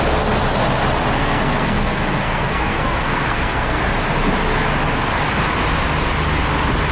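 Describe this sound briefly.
Moving city bus heard from inside: engine drone and road noise as a steady rumble.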